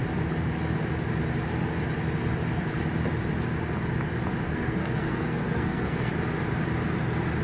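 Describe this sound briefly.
Ship's engine running at a steady speed: an even low hum with several held tones, getting slightly louder over time.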